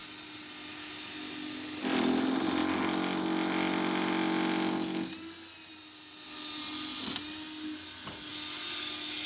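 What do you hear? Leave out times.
Electric demolition hammer chiselling into a concrete wall, running in long spells with several short stops.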